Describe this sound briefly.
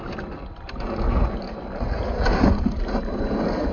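Scale RC rock crawlers' electric motors and geared drivetrains whining as they climb over rocks, the pitch wavering as the throttle changes, slowed down and lowered in pitch, with a few sharp knocks of tyres and chassis on rock.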